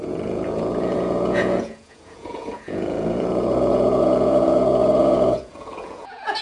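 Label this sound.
dog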